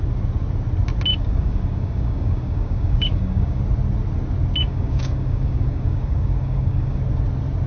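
Toyota Vellfire head unit's touchscreen giving three short, high confirmation beeps, a second and a half to two seconds apart, as its on-screen buttons are tapped. Under them is a steady low rumble of the vehicle heard from inside the cabin.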